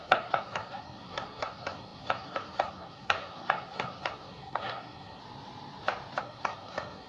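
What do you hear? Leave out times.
Kitchen knife slicing a cucumber into rounds on a plastic cutting board.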